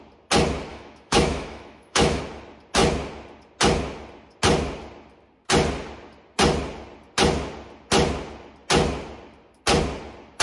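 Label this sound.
pistol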